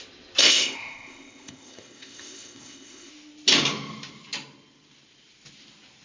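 Old Zremb passenger lift at a floor: a loud metallic clunk with a short ring, a steady low hum for about two seconds, then another loud clunk as the manual landing door is unlatched and pushed open, followed by a lighter clack.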